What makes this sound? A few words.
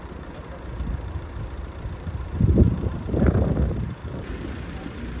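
traffic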